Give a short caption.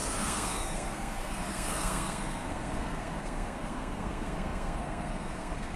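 Steady road and wind noise of a moving Maruti Suzuki Swift, heard from inside the car.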